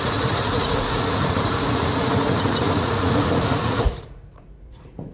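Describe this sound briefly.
Bosch GSB 185-LI 18 V cordless drill driver in first gear, boring a 32 mm spade bit through pine.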